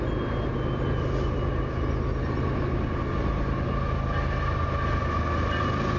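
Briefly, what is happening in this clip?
Canadian Pacific freight train 101 approaching with its lead diesel locomotive, number 8831.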